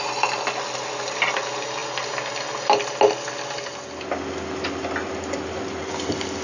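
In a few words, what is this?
ladle and wok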